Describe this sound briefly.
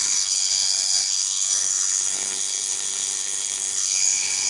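Cartridge tattoo pen running steadily with a high electric buzz as it lines a tattoo, its pitch dipping briefly now and then.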